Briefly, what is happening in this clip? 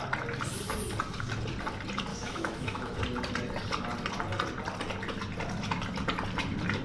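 Two pit bull-type dogs lapping milk from a plastic basin: a rapid, steady stream of wet laps and tongue slaps.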